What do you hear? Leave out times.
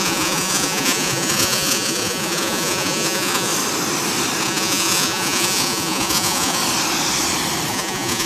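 JMSDF MCH-101 (AW101 Merlin) helicopter's three turbine engines running on the ground as its rotors turn up during start-up.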